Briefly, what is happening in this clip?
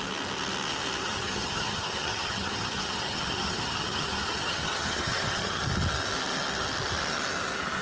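Cartridge rotary tattoo machine running with a steady whir as its needle lines the skin.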